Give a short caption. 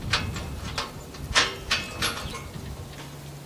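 Irregular light metallic clicks and taps as nuts and flat washers are threaded by hand onto the bolts of a steel tractor brush guard's side plates.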